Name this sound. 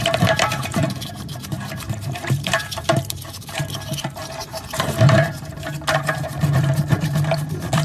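scrubbing brush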